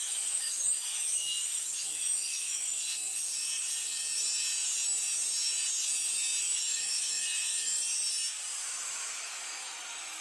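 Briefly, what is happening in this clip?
A 4½-inch Milwaukee angle grinder grinding low-carbon (mild) steel: a loud, steady, high-pitched grinding hiss.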